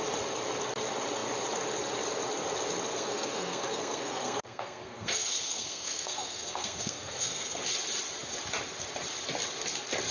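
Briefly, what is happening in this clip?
Garlic, onion, tomato and ginger sizzling in hot oil in a stainless steel pan, with a wooden spatula stirring and scraping, knocking against the pan in many short clicks.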